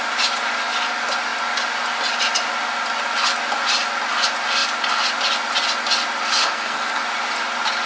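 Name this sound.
spatula scraping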